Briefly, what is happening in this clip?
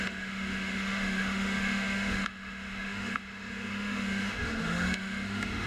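1980 Arctic Cat Panther 440 fan-cooled two-stroke snowmobile engine running at steady throttle while riding, its track and engine drone continuous.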